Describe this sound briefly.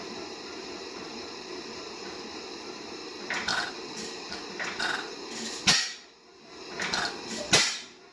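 1910 Allan Brothers 3 hp lamp oil engine running with a steady mechanical clatter.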